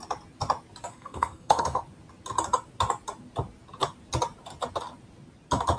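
Computer keyboard typing: irregular keystrokes coming in small clusters, stopping just before the end.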